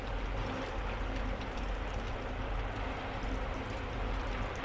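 Hot oil sizzling steadily as two breadcrumb-coated mutton keema cutlets deep-fry in a small kadai. A short click comes near the end.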